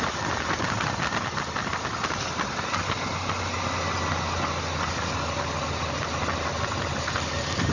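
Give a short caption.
Suzuki V-Strom DL650's V-twin engine running under a steady rush of wind and road noise while riding.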